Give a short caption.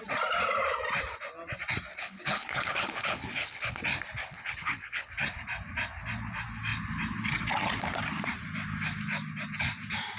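Dog panting hard through clenched jaws as it hangs and tugs on a spring-pole rope toy, with many short clicks scattered through.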